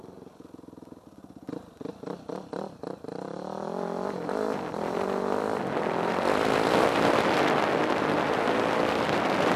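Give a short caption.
Off-road vehicle engine picking up speed along a gravel dirt trail.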